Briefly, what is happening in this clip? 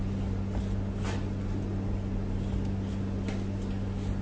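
A paintbrush dabbing liquid over a metal hammer head in a tray.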